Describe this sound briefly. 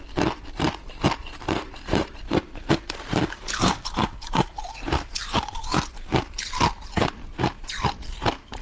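A person biting and chewing hard ice close to the microphone.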